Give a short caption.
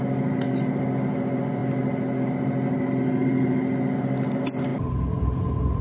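A steady machine hum made of several tones at once.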